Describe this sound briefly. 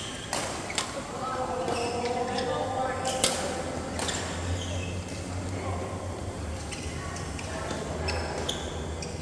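Badminton rackets striking the shuttlecock in doubles rallies, sharp hits at irregular intervals, with players' voices around them in a large hall.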